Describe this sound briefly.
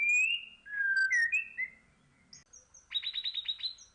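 Male white-rumped shama (murai batu) singing loudly.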